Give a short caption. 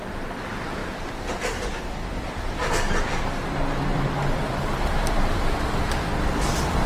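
Car engine and road noise heard from inside the cabin as the car creeps slowly up to a gate and waits.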